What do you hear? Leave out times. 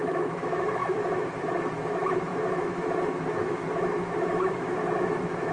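3D printer running a print, its stepper motors whining in several steady tones at once with a rough, fluttering edge.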